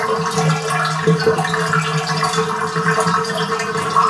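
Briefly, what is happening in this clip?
Bathtub draining: water running steadily down the open drain, with a faint held tone under it and small irregular spikes throughout.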